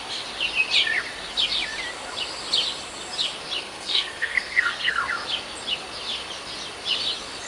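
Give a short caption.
Small birds chirping faintly, many short high chirps throughout, with a couple of longer downward-sliding calls.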